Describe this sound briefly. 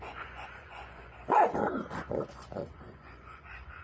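Pug sniffing rapidly with its nose pressed into a sofa crease.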